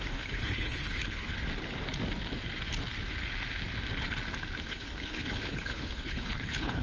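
Bicycle tyres crunching steadily over a gravel path, with wind buffeting the microphone and a few sharp ticks of loose stones.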